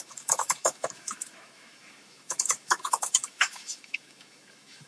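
Typing on a computer keyboard in two quick runs of keystrokes, each lasting about a second and a half, with a pause of about a second between them.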